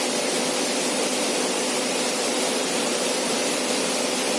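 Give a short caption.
Rittal enclosure cooling unit running: a steady rush of fan air with a steady hum under it.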